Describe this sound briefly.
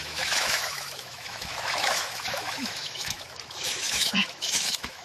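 Wet splashing and slopping of hands scooping mud and water in a shallow stream, in irregular bursts over running water.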